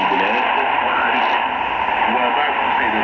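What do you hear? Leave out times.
Arabic-language speech from a China Radio International shortwave broadcast on 6100 kHz, heard through the loudspeaker of a Sony ICF-SW7600GR portable receiver. The audio is narrow and thin over a steady hiss of static.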